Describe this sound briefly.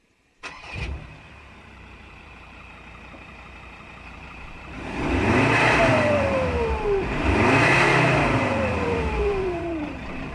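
Ford Ranger 3.2-litre five-cylinder turbo-diesel heard at the tailpipe of a 2¾-inch mandrel-bent stainless DPF-back exhaust with the standard resonator.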